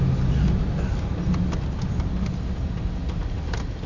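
Steady low rumble of a car moving at road speed, heard from inside the cabin: engine and tyre noise.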